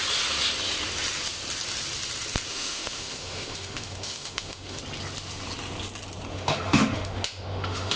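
Water poured into a hot wok of fried fish head and vegetables, sizzling and fading as the liquid cools the oil. A few clinks of a metal spatula against the wok about six and a half seconds in.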